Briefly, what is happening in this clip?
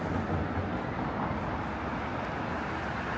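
Steady city street traffic.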